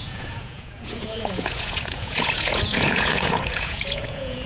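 Clothes being worked by hand in a basin of soapy water: sloshing and trickling water, busiest about two and a half to three and a half seconds in.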